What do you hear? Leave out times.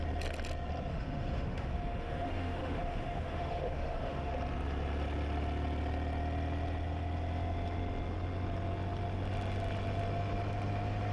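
Motorcycle engine running while riding along at road speed, heard on board with wind and road noise.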